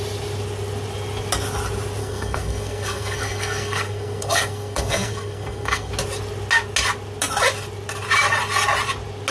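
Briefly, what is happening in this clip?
Dried fenugreek leaves rubbed and crumbled between the palms, a soft rustling.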